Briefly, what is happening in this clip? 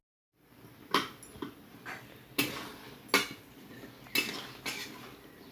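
Metal cookware clinking and scraping.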